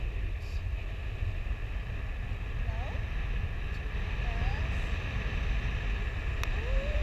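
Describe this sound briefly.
Wind of paraglider flight rushing over an action camera's microphone.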